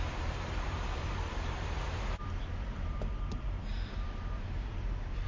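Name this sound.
truck engine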